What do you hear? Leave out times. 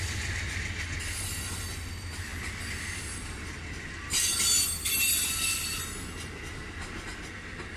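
Amtrak passenger coaches and a trailing baggage car rolling past on the rails with a low rumble.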